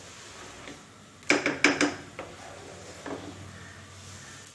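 Wooden spatula scraping and knocking against a nonstick pan as a thick yam mash is stirred: a few faint scrapes and taps, most of them about a second and a half to two seconds in, with a couple more later.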